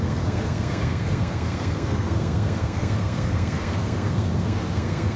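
Paddle steamer's paddle wheel churning the river, a loud steady rush of foaming water and spray.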